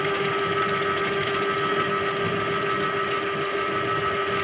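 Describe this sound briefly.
Electric drain-cleaning machine running, its motor spinning a coiled spring cable into a blocked drain.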